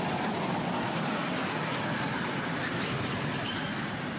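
Steady outdoor background noise, a low rumble with hiss, with no distinct calls or knocks.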